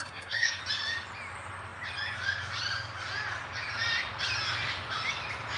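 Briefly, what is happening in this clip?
Wild birds calling outdoors.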